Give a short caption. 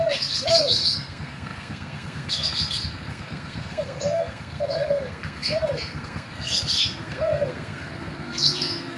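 Spotted dove cooing.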